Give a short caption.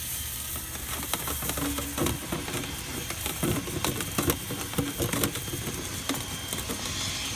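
Power drill spinning a dryer-vent cleaning rod inside a duct clogged with lint and acorns, the rod rattling and scraping against the vent and debris.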